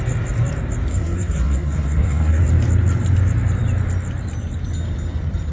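Low rumble of a distant passing vehicle, swelling through the middle, under an insect's high chirping, about five pulses a second, which stops about four and a half seconds in.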